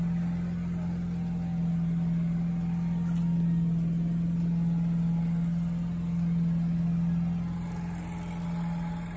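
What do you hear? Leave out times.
A motor running steadily with a constant low drone, unchanged in pitch and level throughout.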